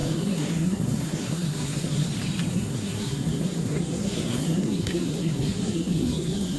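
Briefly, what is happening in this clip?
Footsteps of several people walking on a dirt forest trail, under a steady low rumble, with a few faint high chirps.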